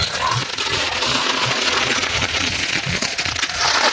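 Firework fountains on a burning pyrotechnic bull frame spraying sparks: a steady, dense hissing crackle.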